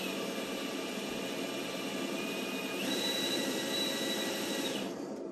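Simulated engine sound from an ESS Dual Plus sound module's speakers on an RC crawler, running steadily together with the model's electric motor and gears. A high whine sits over it, jumps higher about three seconds in, and stops about five seconds in.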